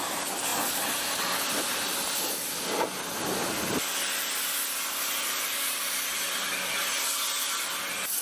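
Pressure washer spraying a steady, hissing jet of water over sheet-metal fluorescent light fixture housings, blasting out dirt and mouse droppings.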